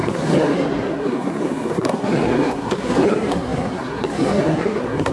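Fireworks going off: a dense, continuous crackling with sharp pops breaking through it every second or so.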